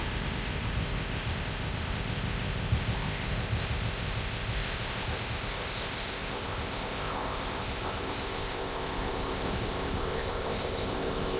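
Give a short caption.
Flying insects buzzing, their pitch drifting up and down, over a steady faint hum and hiss.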